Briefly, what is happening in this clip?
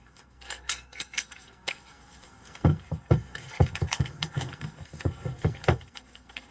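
Metal clinks, clicks and rattles of an angle grinder's discs, washer and spindle nut being handled as one wheel is taken off and another fitted.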